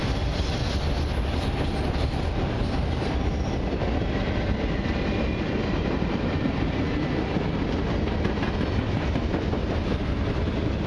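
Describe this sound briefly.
Freight cars of a long mixed freight train rolling past at trackside: a steady rumble of steel wheels on the rails, holding level as car after car goes by.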